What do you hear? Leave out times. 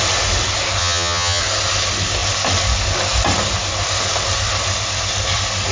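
Grated onion and spice masala frying in hot oil in a non-stick wok, sizzling as it is stirred with a silicone spatula.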